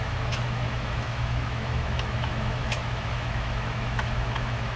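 Steady low hum of an electric fan, with several light clicks as new spark plugs are dropped into the plug wells of a Mazdaspeed3 engine.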